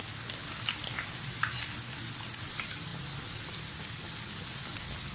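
Hot oil sizzling steadily with scattered small pops and crackles as battered potato-and-cheese sandwiches shallow-fry in a frying pan over medium-high heat.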